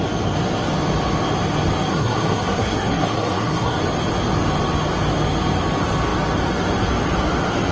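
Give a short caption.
Steady mechanical hum with faint steady tones, typical of a refrigerated vending machine's cooling unit and fans running.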